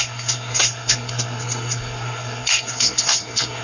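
Tarot cards being handled as the next card is drawn from the deck: about seven sharp card clicks and snaps in two bunches, one near the start and one about three seconds in.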